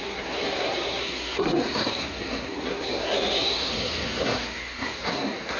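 Radio-controlled monster trucks racing, their electric motors whining and gliding up and down in pitch with the throttle. A sharp knock about a second in, the loudest moment, with a few lighter knocks later, as trucks hit ramps and land.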